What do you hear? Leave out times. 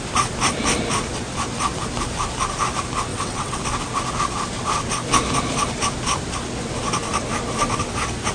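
Prismacolor Turquoise 7B graphite pencil scratching on sketchbook paper in quick, short strokes as it draws and fills a tiny circle, with brief pauses between runs of strokes.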